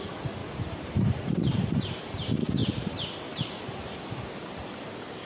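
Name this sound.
bird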